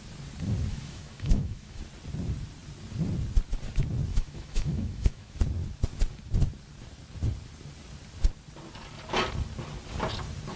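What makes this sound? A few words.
handling noise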